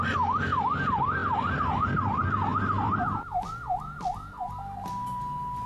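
Ambulance siren heard from inside the cabin, a fast wail rising and falling about three times a second over vehicle road noise. A little past halfway the road noise drops and the wail slows, then switches to a steady high tone that steps down to a lower one at the very end: the siren changing its sound mode.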